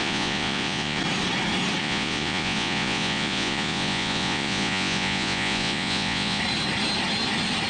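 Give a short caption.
Airbus H125 helicopter's turboshaft engine running up on the ground.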